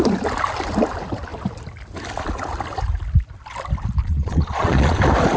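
Wet mud and muddy water sloshing and squelching as a person crawls and gropes by hand through a shallow flooded mud channel, with irregular splashes that grow louder near the end.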